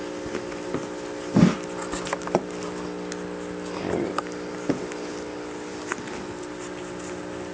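Two-week-old collie puppies squirming against their mother, giving a few short grunts, the loudest nearly one and a half seconds in and another about three and a half seconds in, with small clicks from their movement. A steady low hum runs underneath.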